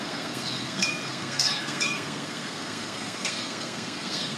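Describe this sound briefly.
Steady rain falling in a backyard.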